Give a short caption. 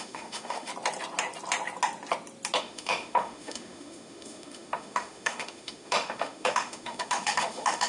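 A spoon stirring thick batter in a ceramic mug, clinking and scraping against the inside in irregular taps.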